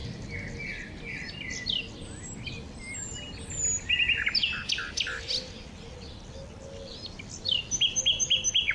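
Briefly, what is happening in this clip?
Several wild birds singing and calling, with a mix of short chirps and quick trills, over a faint steady background hiss.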